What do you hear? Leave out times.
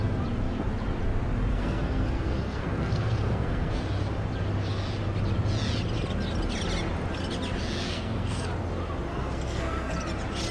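Small birds chirping and twittering repeatedly, with quick high sweeps, over a steady low hum.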